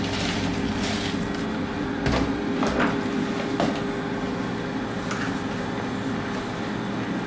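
Steady kitchen background hum under a few light taps and clicks, as chopped green onion and parsley are shaken from a plastic container onto a bowl of rice-noodle salad and then tossed by hand.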